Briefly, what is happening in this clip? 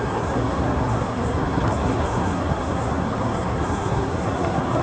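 Steady outdoor background noise, a low rumble with hiss.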